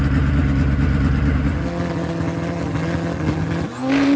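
Drag motorcycle engine running loudly and steadily at the starting line, then revving up with a rising pitch about four seconds in as the bike launches off the line.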